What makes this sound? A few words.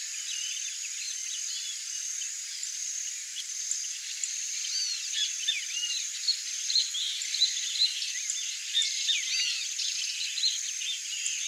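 animal chorus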